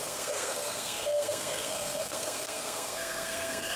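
Woodland ambience: a steady hiss with a few faint, short bird calls, one a little louder about a second in.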